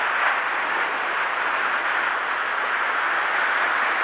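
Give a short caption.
Small sea waves breaking and washing up a beach.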